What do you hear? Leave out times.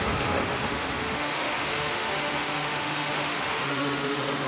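E-2 Hawkeye turboprop engines running, a steady droning hum of several tones that changes abruptly a few times.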